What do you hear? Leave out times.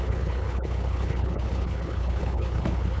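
Kubota L4701 tractor's diesel engine idling steadily, a constant low rumble.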